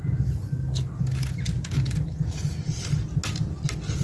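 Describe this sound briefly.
Metal spoons scraping and clicking against plates while people eat.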